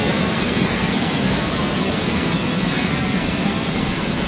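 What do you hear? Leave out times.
Steady rushing wind.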